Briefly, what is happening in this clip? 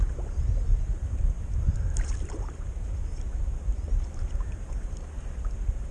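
Paddling a kayak on calm river water: soft splashes and drips from the paddle over a low rumble.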